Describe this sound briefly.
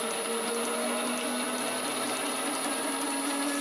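Brushless outrunner motor driving a GT2 belt, worm gear and spiral bevel gears, whining and rattling as it ramps up in speed, its pitch rising steadily and growing louder, with a steady high-pitched whine above it.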